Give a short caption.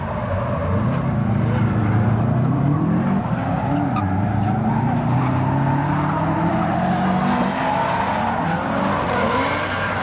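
Drift cars' engines revving up and falling back again and again while their tyres squeal and skid as the cars slide sideways through the course.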